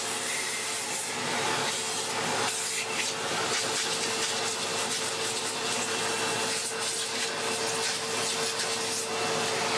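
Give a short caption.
A vacuum cleaner running steadily with a constant whine, its nozzle sucking debris out of a Dyson cleaner head and rubbing and scraping against the brush bar and plastic housing.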